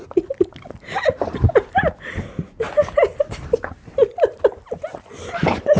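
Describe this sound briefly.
A small dog making many short squeaky whines and grunts close up, with bedsheets rustling and scuffing around it.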